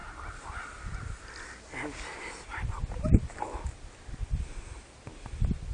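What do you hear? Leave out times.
Canada geese calling on a pond.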